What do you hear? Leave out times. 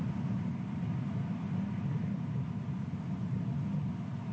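Steady low rumble of outdoor background noise picked up by the nest-cam microphone, even throughout with no distinct calls or knocks.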